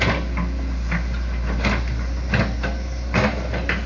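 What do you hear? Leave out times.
Hitachi ZX110MF excavator's diesel engine running steadily, with frequent sharp knocks and clanks from the machine as it swings its boom and works the bucket.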